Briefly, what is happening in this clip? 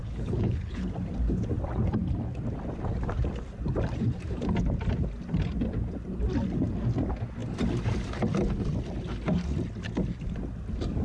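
Wind buffeting the microphone of a small outrigger canoe, with water sloshing against the hull; loud and uneven, with no engine running.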